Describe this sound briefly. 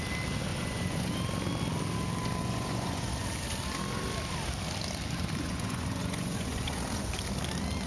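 Engines of big touring motorcycles running as the bikes ride past one after another at low speed: a loud, steady, continuous rumble.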